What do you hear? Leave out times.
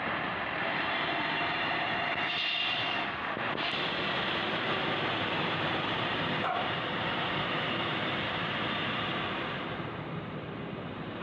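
Heavy truck and backhoe loader engines running as vehicles creep past on a muddy road.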